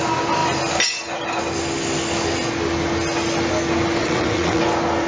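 Pillar drill running in a metal workshop: a steady motor hum over dense mechanical noise, with a short break about half a second in.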